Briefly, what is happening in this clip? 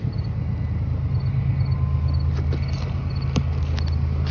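Steady low rumble of a freight train's diesel locomotive engines, heard at a distance, with a few light clicks and knocks.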